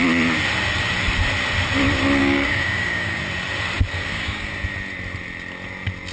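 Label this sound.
dirt bike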